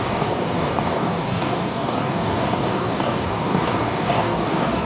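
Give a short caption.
Crickets chorusing in the dark woods: a steady, unbroken high-pitched trill, with a few faint scattered clicks.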